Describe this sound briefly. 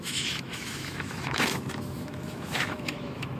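Rustles and clicks of a paper notebook being handled, its pages turned.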